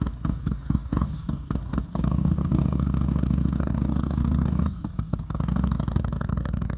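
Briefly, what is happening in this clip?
Café-racer motorcycle with a large V-twin engine running just after a kick start: a steady idle.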